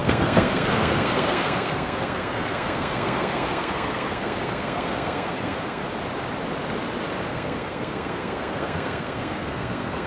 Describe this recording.
Sound of the waves, On the coast, Zoom H6 MS mic + Rode NT4